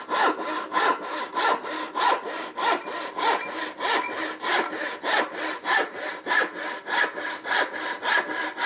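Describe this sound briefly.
A 22-inch handsaw ripping a board along the grain, in a steady rhythm of back-and-forth strokes.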